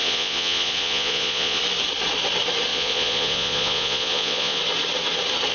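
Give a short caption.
Large heavy-duty belt sander running while the flange face of a cast-iron exhaust manifold is pressed onto the belt and ground flat, a steady, continuous grinding hiss.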